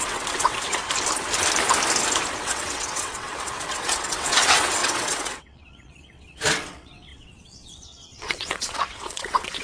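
Wet cement pouring and sliding from a miniature cement mixer's tipped drum, a steady rushing noise with scattered clicks that cuts off suddenly. It is followed by one short whoosh, faint bird chirps, and then small scraping clicks as cement is tipped from a small metal bucket around a model pole.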